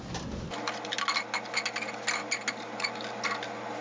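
Plastic cups clicking and tapping as they are set onto one another to build a tower, a quick run of light irregular clicks over a faint steady hum.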